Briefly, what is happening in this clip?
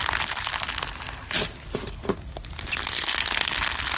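Foam-bead slime (floam) squeezed and kneaded by hand.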